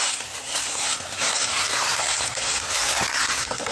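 Footsteps crunching through dry grass and brush, with stalks and twigs rustling and snapping, growing busier about one and a half seconds in.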